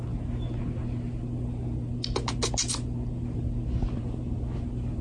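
Kittens scampering and pouncing on carpet: a quick run of about five light taps and scratches a little past the middle, with softer scuffs later, over a steady low hum.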